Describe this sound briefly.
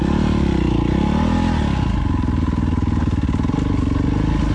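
Four-stroke single-cylinder dirt-bike engine running under load.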